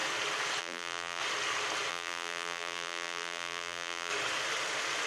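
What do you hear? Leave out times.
Marinated chicken pieces sizzling and bubbling in oil and their own juices in a frying pan: a steady frying hiss. A few light knocks of a wooden spatula against the pan.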